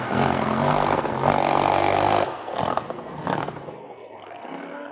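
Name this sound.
UTV engine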